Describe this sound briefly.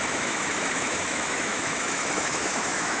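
Shallow rocky stream running low over and between boulders: a steady rush of water with small cascades splashing among the rocks.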